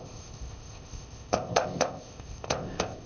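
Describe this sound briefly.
Chalk writing on a chalkboard: a string of short, irregular scratching strokes as words are written.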